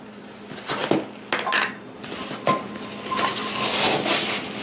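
Kitchen containers and utensils being handled on a countertop: a few separate clinks and knocks, then a soft rustling.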